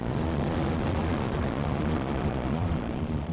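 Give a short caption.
Loud, steady rushing roar with a deep rumble from a jet airliner's engines, the Airbus A320's IAE V2500 turbofans, heard at a distance across the airfield with wind on the microphone.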